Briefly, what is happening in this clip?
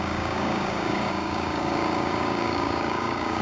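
Electric jigsaw running steadily as its blade cuts through 5/8-inch marine plywood.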